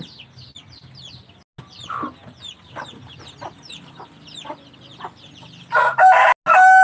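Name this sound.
rooster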